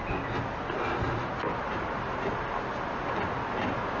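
Brush scrubbing crusted grime and rust off a corroded sheet-metal lantern body: faint scratching with a few sharp ticks, the clearest about one and a half seconds in.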